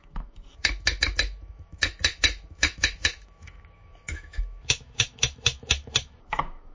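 Chef's knife cutting raw potato on a wooden cutting board, then carrot near the end: runs of quick, crisp strokes a few per second, with a quieter pause about halfway through.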